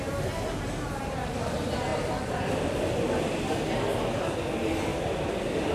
Medellin Metro Outside Walla Quad
Walla from outside of a Medellin's metro station Quad. Recorded with Zoom H3-VR.
Ambience, Crowd, Metro-Outside, Subway, Waiting-Subway, Walla